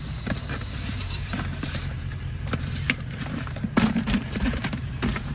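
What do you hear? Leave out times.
Steady low rumble of a moving car heard from inside the cabin.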